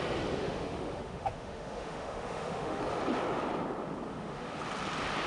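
Waves breaking and washing up a pebble beach, a steady surf noise that swells and ebbs, with wind buffeting the microphone.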